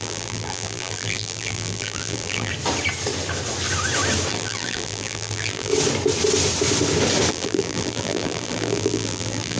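Pet budgerigars chirping and chattering in a cage: many short, high calls throughout, with a lower, buzzing stretch for a second or two about five and a half seconds in.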